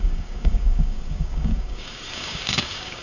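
A low rumble with soft knocks for about two seconds, then a brief hiss and a single sharp click about two and a half seconds in.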